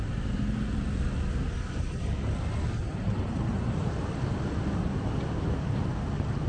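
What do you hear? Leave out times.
Steady wind rush over the microphone of a moving motorcycle, with road and traffic noise underneath.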